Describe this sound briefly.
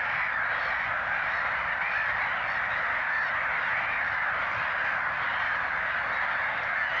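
Dense, unbroken chorus of gulls calling at a breeding colony, Mediterranean gulls giving their courtship-display calls among them.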